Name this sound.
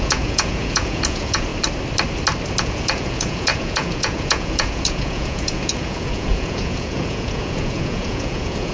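tapping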